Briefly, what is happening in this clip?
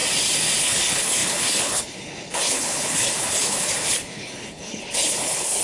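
GSI Creos PS.770 dual-action gravity-feed airbrush spraying paint.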